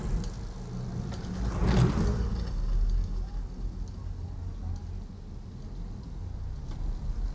Chuncheon cycle road Chuncheon-si, Gangwon-do, South Korea - On the cycle road
In the summer the cycle road surrounding Chuncheon is very well used. Some stretches of the course are elevated wooden paths that run over the water around a series of low cliffs.
19 July